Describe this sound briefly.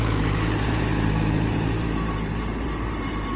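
YTO 604 tractor's 60-horsepower diesel engine running steadily while pulling a deep plough through the soil.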